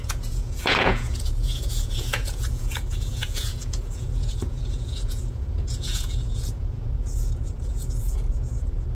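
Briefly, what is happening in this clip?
Hands moving and pressing small pieces of paper on a craft table.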